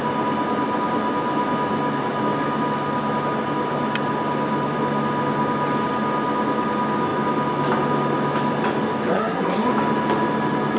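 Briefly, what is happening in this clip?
A train's machinery humming steadily: several steady tones, low and mid-pitched, over a constant noise, with no wheel clatter.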